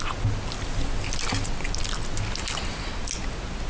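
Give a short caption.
A person chewing food close to the microphone, with irregular small mouth clicks, eating pot roast with carrots and potatoes.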